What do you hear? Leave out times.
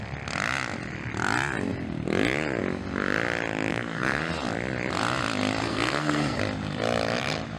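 Several motocross dirt bike engines racing on track, revving up and easing off over and over, with several bikes overlapping.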